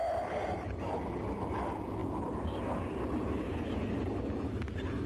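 Steady roar of a formation of jet aircraft flying past at a distance, heard as an even rumbling hiss on an old film soundtrack.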